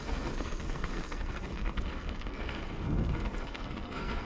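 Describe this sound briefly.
Downhill mountain bike descending a dirt trail at speed: wind buffeting the camera microphone in a constant low rumble, with tyre noise on the dirt and small knocks and rattles from the bike over bumps.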